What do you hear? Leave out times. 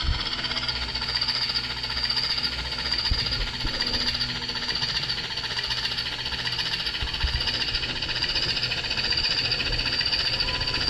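Sud Express CP 1400 model diesel locomotive running.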